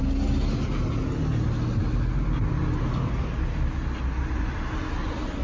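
Low, steady rumble of road traffic on the street.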